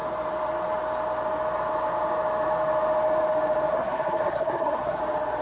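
Steady whine of jet airliner engines heard from afar, swelling slightly in the middle, with one short click just after the start.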